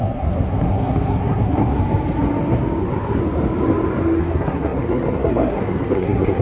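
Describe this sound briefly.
Tobu 9000 series electric train pulling out.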